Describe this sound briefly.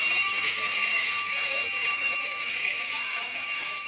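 Electric stage bell ringing continuously as the signal that the play is about to begin.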